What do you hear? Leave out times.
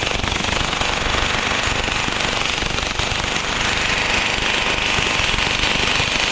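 Corded electric demolition hammer chiseling concrete, a steady rapid hammering.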